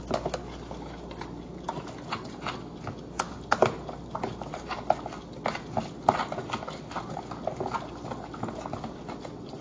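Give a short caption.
A utensil stirring chopped onion and garlic into a sauce in a plastic food container: light, irregular clicks and taps of the utensil against the plastic.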